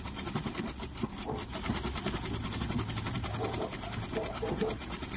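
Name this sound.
sewing machine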